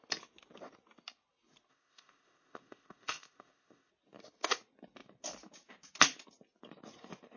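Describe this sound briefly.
Clear plastic waterproof housing of an action camera being handled and shut: an irregular run of hard plastic clicks, taps and short scrapes.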